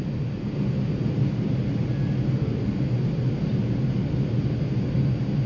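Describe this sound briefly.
Steady rumble of an R142 subway car under way, heard from inside the car.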